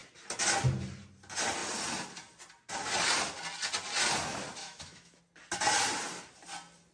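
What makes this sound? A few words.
snow shovel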